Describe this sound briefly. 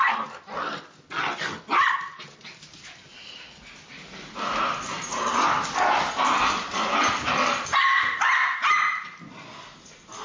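Small dogs barking and yipping in repeated bouts.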